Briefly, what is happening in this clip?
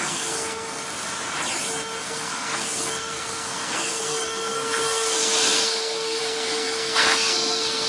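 Eureka Boss Smart Vac 4870 upright vacuum running steadily with a constant motor whine, drawing suction through its hose. A hose tool is rubbed over the carpet, giving short scrubbing surges of noise at irregular moments.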